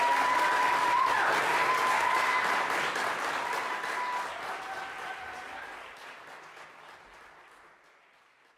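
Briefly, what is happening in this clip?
Audience applauding in a concert hall.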